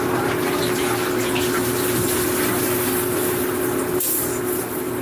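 Water running from a kitchen tap, with a steady hum under it and one sharp clack about four seconds in.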